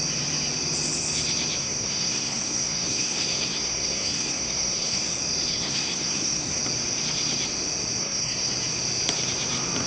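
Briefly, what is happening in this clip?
Crickets and other insects chorusing.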